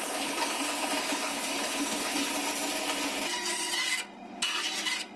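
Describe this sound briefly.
Irregular scraping strokes of hand work on wood.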